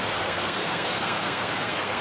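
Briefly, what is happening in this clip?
Heavy rain falling steadily, a dense, even hiss that does not let up.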